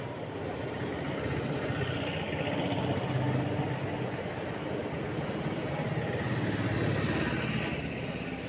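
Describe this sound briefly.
Indian Railways passenger coaches rolling past as the train pulls out of the station: a steady rumble of wheels on the rails that swells and eases slightly.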